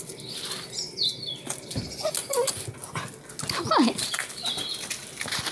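A small dog gives one short whine that falls steeply in pitch about three and a half seconds in, among soft rustling and steps in dry fallen leaves.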